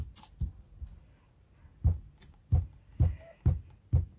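Glue stick being rubbed over paper in quick strokes on a tabletop, giving a regular series of light thumps about twice a second that starts about two seconds in.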